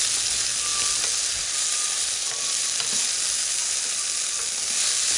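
Flour-coated chicken pieces sizzling steadily as they sauté in hot olive oil in a nonstick skillet.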